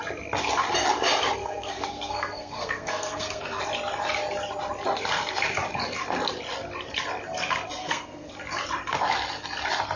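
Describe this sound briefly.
Close-up chewing and wet lip-smacking while eating fried chicken, with the cardboard chicken box being handled and rustling.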